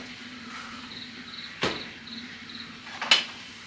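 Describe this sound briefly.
Scattered sharp knocks and clatters of things being handled.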